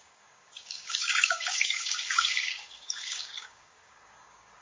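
Water poured into a saucepan onto brown sugar: a splashing pour that begins about a second in and stops a little under four seconds in.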